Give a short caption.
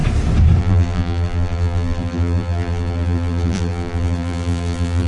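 Engine and road rumble heard from inside a moving vehicle.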